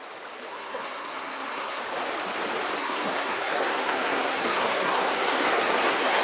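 Steady rushing of water spilling over a river weir, fading in from silence and growing steadily louder.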